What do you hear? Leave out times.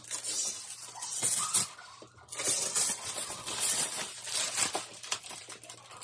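Protective plastic wrap being peeled and pulled off a 3D printer's AMS filament unit, crinkling and tearing in irregular bursts with a couple of short pauses.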